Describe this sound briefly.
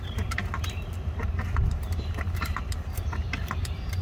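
Hand pump on a transmission fluid bottle being worked stroke by stroke, its plunger clicking and clacking irregularly as it pushes fluid through a tube into a manual gearbox's fill hole.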